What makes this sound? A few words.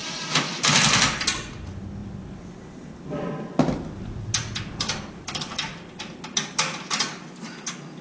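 impact driver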